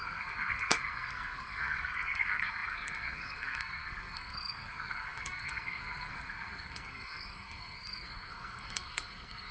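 Campfire crackling with a few sharp pops, the loudest about half a second in, over a steady night chorus of frogs.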